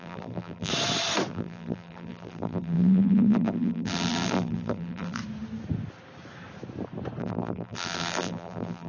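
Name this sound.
drill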